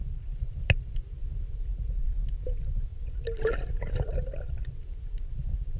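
Water heard from a camera held underwater in shallow water: a steady low rumble, a single sharp click about half a second in, and a short spell of bubbling gurgles about three and a half seconds in.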